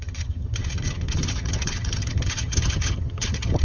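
Wind buffeting the microphone with a steady low rumble, over the irregular rattle of shopping cart wheels rolling across asphalt.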